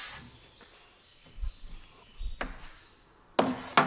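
A heavy, rusted Farmall Super M tractor radiator being tipped over and shifted on a wooden workbench: a couple of low thuds about halfway through, then sharp metal knocks near the end.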